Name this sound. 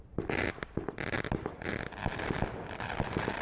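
firework battery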